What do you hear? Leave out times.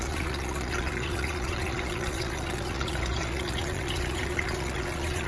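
Aquarium water trickling and splashing steadily over a low, steady hum.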